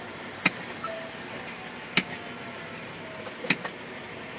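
Truck windshield wipers sweeping the rain-wet glass, knocking sharply at each stroke about every second and a half (three times), over the steady road noise inside the cab.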